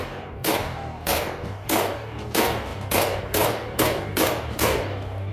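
Black Aces Tactical Pro Series semi-automatic bullpup shotgun fired ten times in quick succession, about two shots a second, emptying a 10-round magazine.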